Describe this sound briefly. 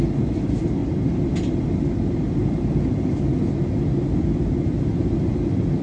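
Steady rumble inside the cabin of a Boeing 737-800 descending on approach, from its engines and the airflow over the fuselage, with a few faint clicks.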